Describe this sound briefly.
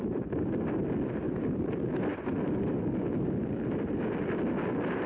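Wind buffeting the microphone of a camera riding along on a moving mountain bike: a loud, steady low rush.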